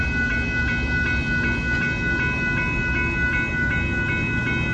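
Railroad grade-crossing bell ringing steadily, about three strikes a second, over the low rumble of a passing Union Pacific freight train.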